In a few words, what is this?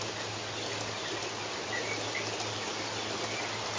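birds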